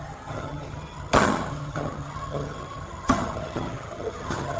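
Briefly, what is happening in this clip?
Muay Thai kicks and knee strikes landing on strike pads held by an instructor.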